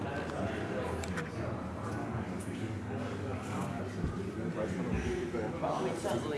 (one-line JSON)
{"title": "Diegem, Machelen, Belgium - at the hotel hall", "date": "2012-10-25 21:00:00", "description": "holiday Inn hotel: wlking around: hall, bar, snooker pool and exit. multlingual environment", "latitude": "50.88", "longitude": "4.44", "altitude": "47", "timezone": "Europe/Brussels"}